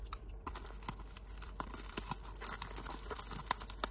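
Plastic bubble wrap crinkling and crackling as it is pulled apart by hand and cut open with scissors, with many small sharp crackles scattered throughout.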